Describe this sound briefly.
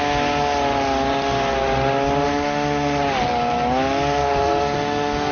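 Black Max two-stroke gas string trimmer running at high throttle. Its engine pitch dips briefly and recovers several times as the line cuts into tall grass.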